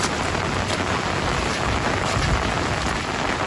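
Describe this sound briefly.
Heavy rain falling steadily on a wet asphalt road and roadside vegetation, an unbroken hiss of rain.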